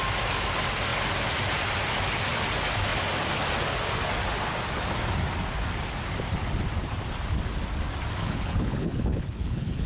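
Water rushing and spraying as an inflatable raft tube slides down a water slide, a steady loud hiss. About two-thirds of the way through the hiss thins and gusty wind buffeting on the microphone takes over as the raft speeds up.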